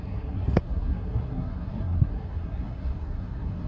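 Wind rumbling on a phone microphone, an uneven low buffeting, with a single sharp click about a second in.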